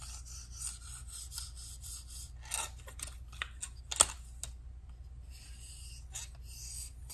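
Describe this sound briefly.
Knife edge stroked against the hone of a KME guided sharpener.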